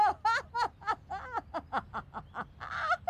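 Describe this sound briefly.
A woman laughing loudly: a long run of quick 'ha' pulses.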